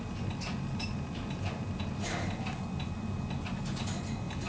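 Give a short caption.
Soft, irregular clicks and smacks of a kitten licking and nibbling at a dog's ear, over a low steady hum.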